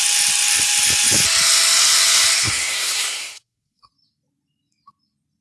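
Handheld angle grinder running with a steady whine as its disc works over the rusty steel of a curved blade. The whine dips slightly in pitch partway through and is broken by a few low knocks, then cuts off abruptly about three and a half seconds in. After that it is near silent apart from a few faint short chirps.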